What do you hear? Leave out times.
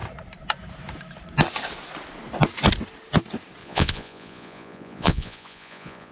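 A run of about a dozen shotgun shots fired at ducks overhead, with some in quick pairs and threes and with varying loudness, as more than one gun fires. A spent shell ejects from a semi-automatic shotgun.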